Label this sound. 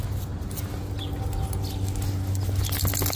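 dry leaves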